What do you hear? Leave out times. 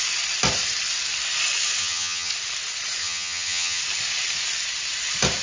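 Chicken pieces sautéing in butter in a frying pan: a steady sizzling hiss.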